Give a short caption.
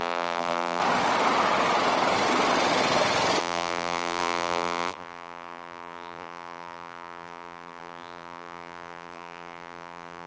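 A miniature railway train approaches and runs past on its narrow track, its wheels and engine making a rumble that grows louder as it nears.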